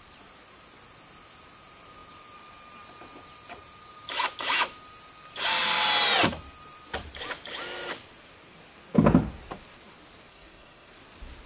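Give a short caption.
Steady high-pitched insect chorus, with a few short bursts of tool noise on top.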